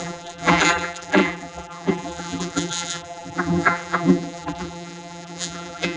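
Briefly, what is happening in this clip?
A small chisel tapped with a hammer and worked into a wooden boat hull, hollowing it out.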